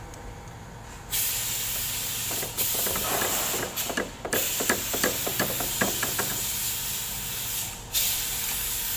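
Pressurised hissing spray cleaning a diesel injector nozzle mounted on a nozzle tester. It comes in several long bursts with short breaks, and a quick run of sharp ticks sounds in the middle.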